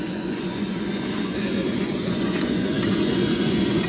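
Gas stove burner running with a steady low rush under a steel saucepan of milky tea. A steel ladle clinks lightly against the pan a few times in the second half.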